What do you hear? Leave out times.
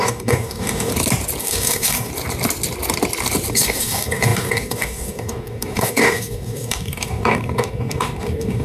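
Hand tools working a plastic old-work (butterfly) electrical box set in drywall: a screwdriver turning its mounting screws and pliers gripping the box, giving a run of small clicks and scrapes. Four sharper clicks stand out, at irregular intervals.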